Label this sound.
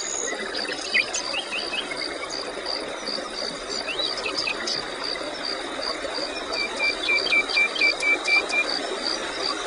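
insects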